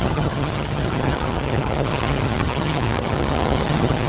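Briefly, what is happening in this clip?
Whitewater rushing steadily around a wildwater racing kayak running a river, heard close up, with wind buffeting the microphone.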